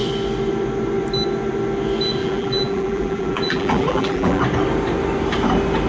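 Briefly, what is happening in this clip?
Multifunction colour photocopier at work: a few short touchscreen beeps and clicks.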